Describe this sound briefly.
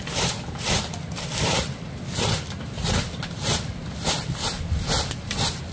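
Hand-tied dried-grass broom sweeping a flagstone floor.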